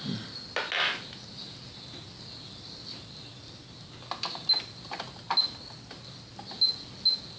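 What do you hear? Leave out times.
Hard plastic clicks and knocks from handling a pocket multimeter in its clear plastic case and its test probes.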